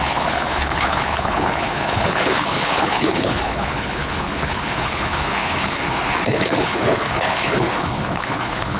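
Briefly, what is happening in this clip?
Cabbage steaming and sizzling in a pan, with a spoon stirring through it and scraping and knocking against the pan a handful of times.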